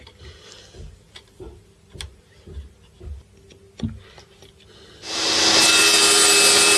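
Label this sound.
table saw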